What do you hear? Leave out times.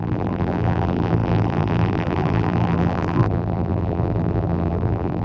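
Steady road noise heard inside a car cruising on a highway: low tyre and engine rumble under a hiss of wind and road.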